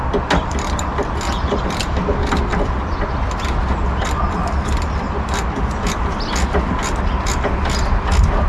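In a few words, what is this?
ratchet wrench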